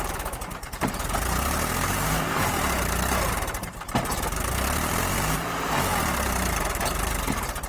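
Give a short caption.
Mahindra B 275 DI tractor's three-cylinder diesel engine working hard to haul a heavily loaded trailer through soft mud, its revs rising and falling again and again as it strains.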